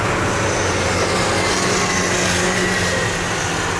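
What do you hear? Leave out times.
Street traffic: cars driving past close by.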